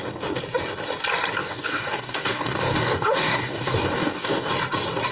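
Two people grappling on a mattress: heavy breathing and short strained grunts, two of them about one and three seconds in, over scuffling and rustling of bedding.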